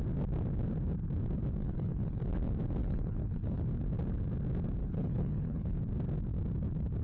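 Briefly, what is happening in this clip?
Wind buffeting the microphone on a small open sailboat under sail: a loud, steady low rumble, with water rushing along the hull.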